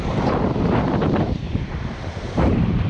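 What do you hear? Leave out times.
Strong wind buffeting the camera's microphone in uneven gusts, with surf breaking on the beach behind it.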